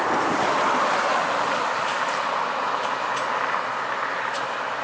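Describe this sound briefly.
Electric tram and its open trailer rolling along the track, steel wheels running on the rails with a few clicks late on as they cross joints and pointwork, the sound slowly fading as the tram moves away.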